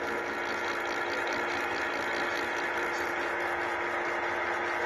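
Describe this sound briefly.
A machine running steadily: a constant hum over a noisy mechanical sound.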